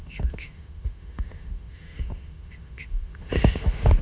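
A person's quiet whispering and breathy mouth noises with a few light clicks, then a louder breathy burst near the end.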